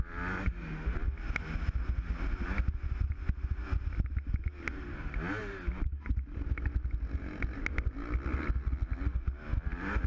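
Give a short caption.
Motocross bike engine revving up and falling back again and again through the turns and straights, heard from on board the moving bike, over heavy low rumbling and frequent knocks and rattles from the ride over the bumps.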